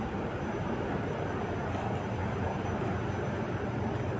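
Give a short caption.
Steady drone of large diesel engines, a low hum under a wash of noise, from the launches towing the burnt vessel.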